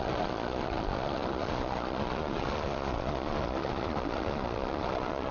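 Steady rush of a river's current flowing around a small boat drifting downstream; the river is running high.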